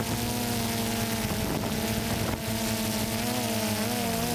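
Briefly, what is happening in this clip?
Quadcopter drone's electric motors and propellers buzzing as it lifts off and flies. The pitch wavers and shifts as it manoeuvres, over wind rushing on the microphone.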